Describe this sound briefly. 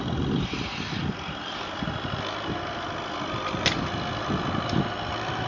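Tractor engine running steadily under load as the tractor pushes mud with its front blade.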